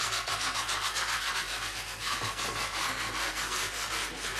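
A chunky stick of white chalk rubbed over a freshly spray-painted chalkboard table top in quick back-and-forth strokes, a continuous dry rubbing with each stroke audible. The chalk is being worked over the whole surface to prime the new chalkboard paint.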